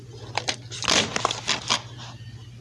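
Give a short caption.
Plastic DVD keep case being handled: a few short clicks and knocks as it is picked up and turned over.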